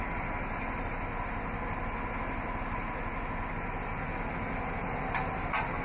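The truck's Vortec 5.7 L V8 idling, a steady low hum. Two short sharp clicks come about five and a half seconds in.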